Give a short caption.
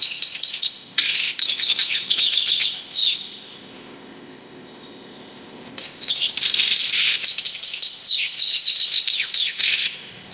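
European goldfinch singing.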